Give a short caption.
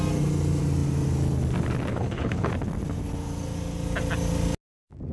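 Factory Five GTM's V8 engine accelerating hard from low speed, heard from inside its cabin.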